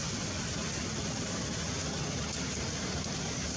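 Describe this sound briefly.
Steady outdoor background noise like passing traffic.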